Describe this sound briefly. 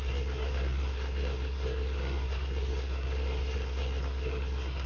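Steady low mechanical hum throughout.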